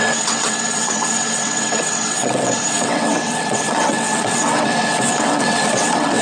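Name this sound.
mortising machine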